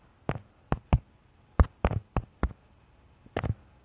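A series of light, sharp clicks, about eight of them at irregular intervals, some in quick pairs, over quiet room tone.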